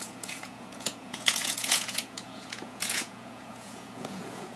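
Pokémon trading cards and a foil booster pack being picked up and moved on a wooden parquet floor: a series of short rustles, scrapes and light taps, loudest between about one and a half and two seconds in and again around three seconds in.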